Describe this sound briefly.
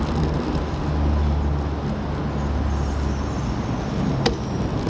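Steady rush of wind and road noise on a handlebar-mounted action camera riding on a moving bicycle.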